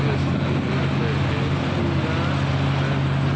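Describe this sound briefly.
Motorboat engine running at a steady cruising hum, with water rushing and splashing along the hull as the boat moves.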